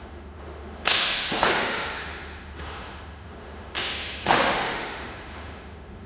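Taekwondo uniforms snapping sharply as three athletes kick in unison: two pairs of cracks about half a second apart, with a fainter one between, each ringing on in the hall's echo.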